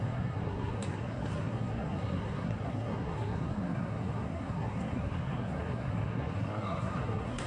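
Steady low background hum of a large public room, with a few faint clicks: one about half a second in and two close together near the end.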